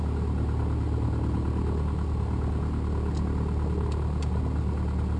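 Cessna 172M's four-cylinder Lycoming O-320 engine and propeller running steadily, heard loud from inside the cockpit, with a few faint clicks about three to four seconds in.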